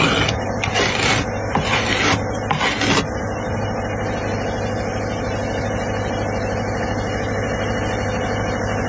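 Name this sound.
strike-off plate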